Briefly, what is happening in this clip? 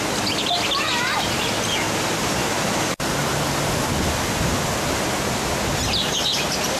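Outdoor ambience.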